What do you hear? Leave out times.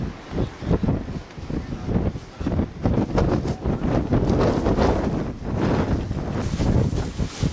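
Strong, gusty wind buffeting the microphone in a sleet and snow storm, with irregular low rumbling blasts throughout.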